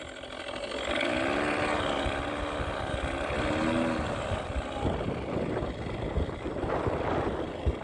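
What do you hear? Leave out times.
Wind rumbling over the microphone and road noise while riding an Ola S1 electric scooter, whose motor is barely heard.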